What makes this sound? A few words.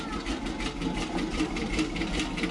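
machine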